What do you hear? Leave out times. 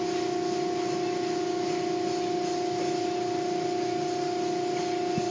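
Automatic car wash machinery heard from inside the car.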